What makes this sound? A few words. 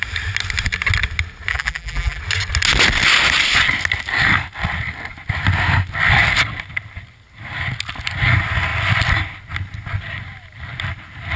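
skiing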